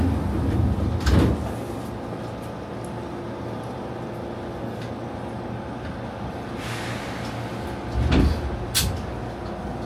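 Electric commuter train at a station stop. A heavy low rumble settles early on, then a steady hum with faint motor tones. There is a sharp thud about one and a half seconds in and another near the end.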